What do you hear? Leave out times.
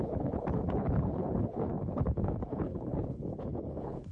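Wind buffeting the microphone, loud and coming in gusty surges.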